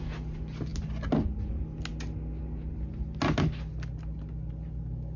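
A single loud thump about a second in, then a quick double knock about two seconds later, over a steady low hum.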